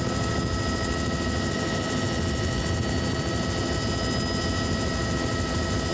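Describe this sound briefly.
Helicopter engine and rotor noise heard from inside the cabin: a loud, steady drone with several constant high tones riding on it, unchanging throughout.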